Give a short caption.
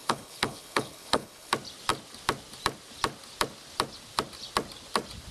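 Hammer driving large nails into a birch log crossbeam.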